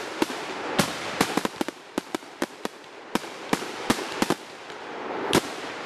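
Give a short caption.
Consumer firework cakes and shells firing in a finale barrage.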